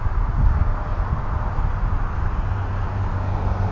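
Wind noise on the microphone outdoors: a steady low rumble with a soft hiss.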